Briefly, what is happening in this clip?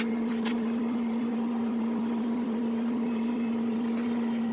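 A steady machine hum at one low pitch, unchanging throughout.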